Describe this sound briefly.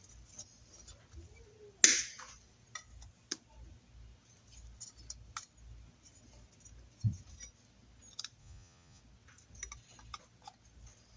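Light metallic clicks and taps of pliers gripping and working a 3/4 inch knockout in a sheet-steel plate.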